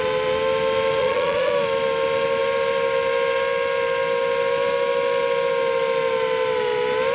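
Brushless motors and propellers of an FPV racing quadcopter, heard from the drone itself, humming at one steady pitch as it cruises slowly. The pitch rises slightly about a second in and sags near the end as the throttle comes down.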